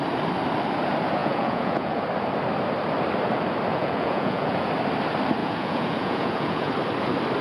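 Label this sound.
flash flood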